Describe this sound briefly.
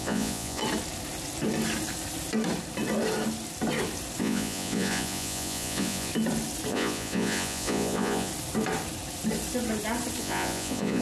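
Baby squid frying in oil in a pan, sizzling steadily, while a metal spatula scrapes and clacks against the pan as it turns them.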